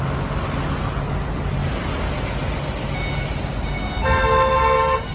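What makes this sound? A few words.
truck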